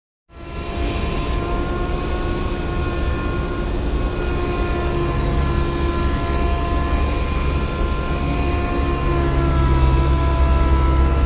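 Compressed-air blow gun, its tip wrapped in a clean cloth, blowing air over the car's paint. It makes a loud steady rush with a deep rumble and faint whistling tones, and starts suddenly about half a second in.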